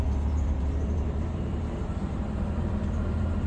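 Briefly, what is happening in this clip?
Scania OmniCity single-deck bus heard from inside the passenger saloon while it is under way: the rear-mounted diesel engine and drivetrain run with a steady low drone, and the engine note shifts a few times.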